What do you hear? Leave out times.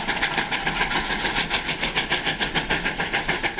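Two steam locomotives double-heading a passenger train, their exhausts chuffing in a rapid, steady beat as they work hard.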